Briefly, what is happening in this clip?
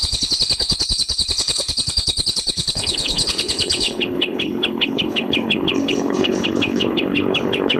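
Recorded calls of cililin and kapas tembak songbirds played as a bird-training track: a high, fast continuous trill alternates with a lower, rapidly pulsing rattling call.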